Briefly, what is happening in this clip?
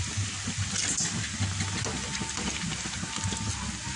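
Banana lumpia deep-frying in hot oil: a steady sizzle with crackling. Occasional sharp clicks as metal tongs turn the rolls and lift them out of the pan.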